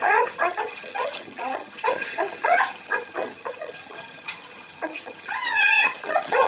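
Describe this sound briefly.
Leonberger puppies eating minced tripe from a steel bowl: quick wet chewing and smacking clicks throughout.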